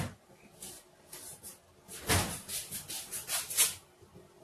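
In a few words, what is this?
kitchen clatter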